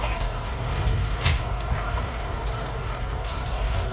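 Silicone spatula stirring thick, sauce-coated spaghetti in a stainless steel bowl: wet, squishy mixing with a few short taps of the spatula against the bowl, the sharpest about one and a half seconds in, over a low steady hum.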